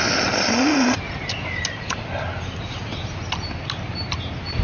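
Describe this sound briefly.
A person eating a grilled mussel off a stick.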